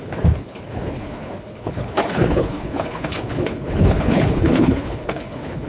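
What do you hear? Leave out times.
Inside the cabin of a sailing yacht driving through rough seas: a low rumble of water against the hull, broken by irregular knocks and thumps.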